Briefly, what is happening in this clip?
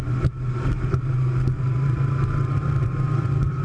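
Scarab powerboat's engines running steadily at cruising speed: a deep, even drone with a thin, steady high whine above it.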